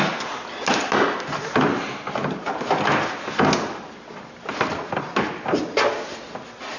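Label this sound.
cordless drill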